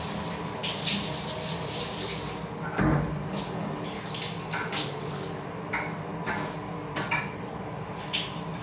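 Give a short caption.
Handheld shower head spraying water onto a glass shower screen and tiles, rinsing off a muriatic acid cleaner, with irregular splashing.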